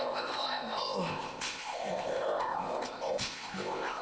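A bullwhip cracked twice, sharp single cracks about a second and a half and three and a half seconds in, with audience voices and whoops between them.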